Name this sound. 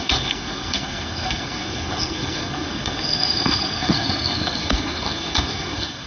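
hand tool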